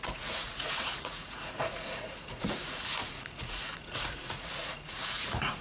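Card stock rustling and sliding under hands as a layered card panel is positioned and pressed flat onto a card base, in uneven bursts with a few light knocks.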